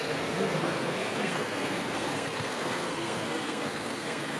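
Steady hubbub of many people chatting at a busy café's outdoor tables, with no single voice standing out.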